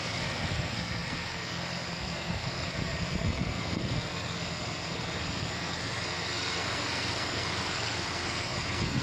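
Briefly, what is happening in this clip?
2007 Chevrolet Silverado 1500's 4.8-litre V8 idling steadily.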